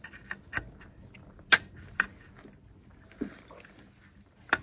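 A handful of sharp clicks and light taps, spread out, from tools and the battery pack's plastic and metal parts being handled.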